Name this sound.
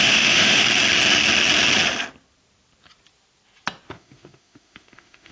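cordless drill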